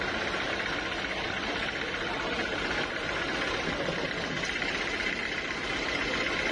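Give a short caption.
A band sawmill's engine running steadily at an even pitch, with no cut under way.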